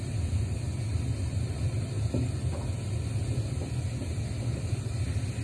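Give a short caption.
Saucepan of banana kolak in palm-sugar syrup simmering on a gas stove: a steady low rumble and hiss, with a few faint bubble pops.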